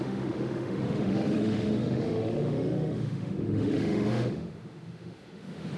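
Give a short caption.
An engine running steadily, its pitch shifting now and then, with a few brief louder rushes.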